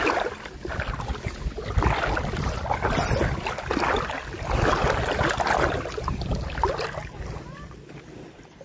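Water sloshing and washing at the shoreline, with wind on the microphone, in swells that fade away near the end.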